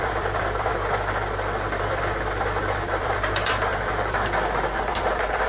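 Lottery ball draw machine running, with a steady rattling noise of the balls mixing over a low hum and a few faint clicks in the second half as the third ball is drawn.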